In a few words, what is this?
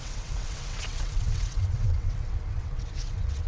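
secateurs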